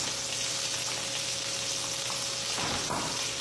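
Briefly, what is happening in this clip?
Marinated chicken pieces sizzling steadily in hot oil in a frying pan. They are still frying and not yet cooked through. A faint steady hum runs underneath.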